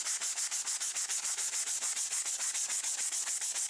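Medium-grit sandpaper rubbed by hand back and forth along thin-wall PVC pipe, a quick, even rasping of about six strokes a second.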